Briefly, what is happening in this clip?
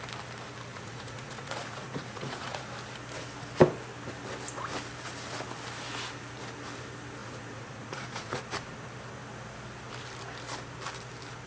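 Plastic bags and foil bubble wrap rustling with small clicks over a steady low hum.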